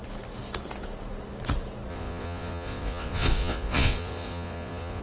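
Trading cards being handled and set down on a desk: a scatter of light taps and clicks, with a few sharper taps around the middle and about four seconds in.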